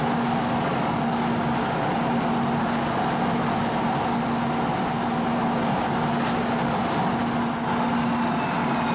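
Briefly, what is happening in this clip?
Italian FS E.402B electric locomotive standing at the platform, its cooling fans and auxiliary equipment humming steadily with a constant low tone.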